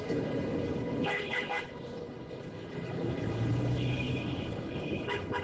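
Vehicle horns tooting in busy street traffic of auto-rickshaws: three short toots in quick succession about a second in, then two more near the end, over a steady hum of passing engines.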